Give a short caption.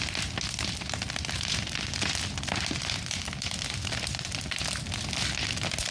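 Wood bonfire of planks and brushwood burning well, a steady dense crackle of many sharp snaps from the burning wood.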